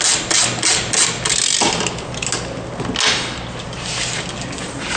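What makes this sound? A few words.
ratchet wrench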